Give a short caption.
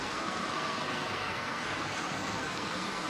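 Steady noise of motorway traffic: cars and trucks passing at speed, an even rush with no distinct events.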